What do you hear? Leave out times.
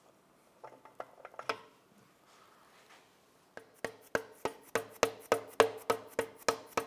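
Output flange bearing housing being worked into the crankcase bore. A few scattered clicks and scrapes come first.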